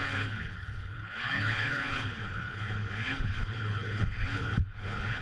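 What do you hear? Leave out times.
Racing snowmobile engine heard from the rider's helmet, revving up and falling back again and again as the throttle is worked through the track.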